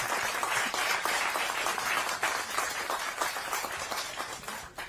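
Seated audience applauding: dense, steady hand-clapping that thins out and dies away about four and a half seconds in.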